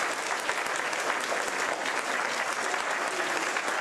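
Audience applause: many people clapping at once in a dense, steady patter.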